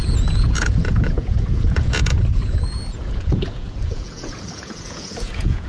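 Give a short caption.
Handling noise aboard a bass boat.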